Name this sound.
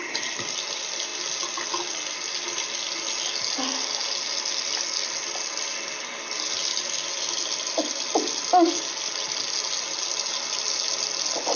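water faucet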